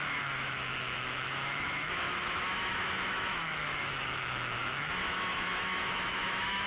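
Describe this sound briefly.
Motorcycle engine at high revs on a circuit, heard from an onboard camera.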